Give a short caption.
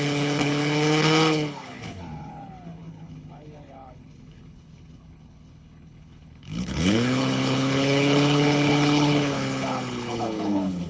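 Portable fire pump's engine running hard at high revs.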